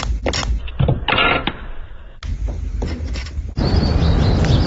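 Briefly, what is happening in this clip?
Rustling and a few sharp clicks as a tiny ramen noodle packet is handled over a small bowl.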